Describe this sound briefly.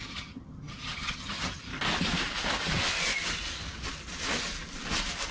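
Plastic bags and paper towel being shifted and rustled on a workbench.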